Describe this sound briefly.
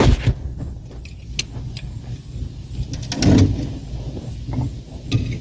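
Handling noise as a steel C-clamp is brought up to a brake caliper to compress its piston.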